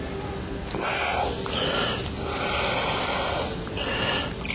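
Breathing close to the microphone: a run of hissing breaths about a second or more each, with short gaps between them, starting about a second in.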